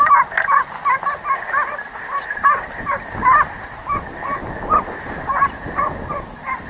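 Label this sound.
animal calls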